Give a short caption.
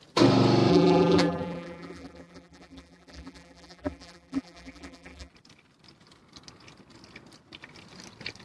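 Hydraulic cocoa butter press at work, its pressed cocoa butter draining into a filter bag.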